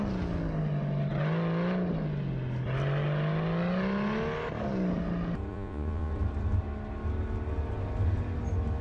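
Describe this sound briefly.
Turbocharged RB20DET inline-six in a Nissan 240SX driven hard on dirt, the revs climbing and falling several times.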